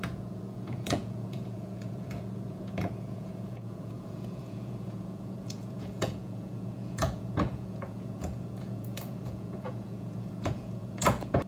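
Yellow fishbowl slime with pink foam beads kneaded, stretched and patted by hand: scattered soft clicks and pops, a few louder near the end, over a steady low hum.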